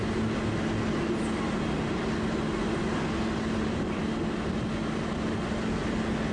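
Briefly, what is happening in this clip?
V/Line N class diesel-electric locomotive's engine idling steadily at a standstill, a loud even rumble with a strong hum.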